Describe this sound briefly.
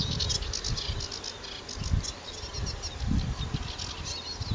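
Small songbirds chirping and trilling, with gusts of wind rumbling on the microphone.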